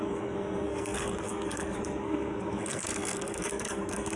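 Paper wrapper of a pair of sterile gloves being unfolded by hand, crinkling and rustling now and then, most around three seconds in, over a steady faint hum.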